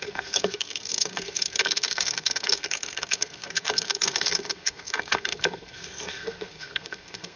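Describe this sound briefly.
Small metal screws and nuts clinking and rattling as they are picked up and fitted through 3D-printed plastic bridge pieces, with many quick, irregular clicks and taps.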